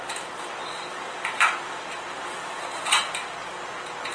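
Soft clicks, about one every second and a half, over a steady hiss.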